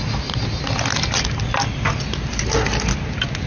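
Scattered sharp plastic clicks and taps as a string trimmer's line-spool head is handled and taken apart by hand, the loudest click a little under one and a half seconds in.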